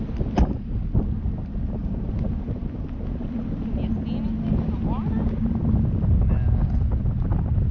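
Wind buffeting the microphone of a camera riding on a parasail high above the sea, a steady low rumble, with one sharp click about half a second in.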